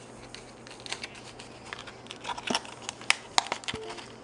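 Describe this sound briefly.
Scattered light clicks and taps from handling a keyboard, mouse and small items at a desk, over a low steady hum.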